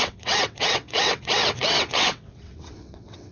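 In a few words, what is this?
drill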